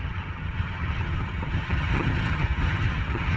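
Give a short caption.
Wind rushing over the action camera's microphone as a mountain bike rolls down a dirt trail, with tyre rumble and rattling knocks from the bumps.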